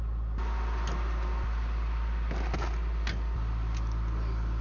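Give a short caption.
A diesel tow truck's engine idling steadily.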